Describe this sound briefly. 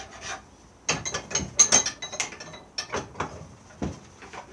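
Hand file rubbing on a carved wooden woodcock head, in spells of quick back-and-forth strokes with short pauses between, shaping the wood and taking its square edges off.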